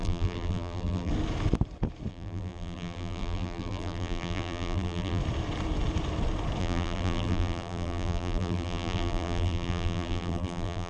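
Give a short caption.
Wind buffeting the camera microphone as a mountain bike rolls down a dirt road, with a steady low rumble from the tyres on the packed dirt.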